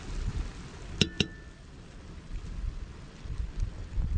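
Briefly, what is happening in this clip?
Metal spoon clinking as seasoning is spooned onto meat in a steel pot.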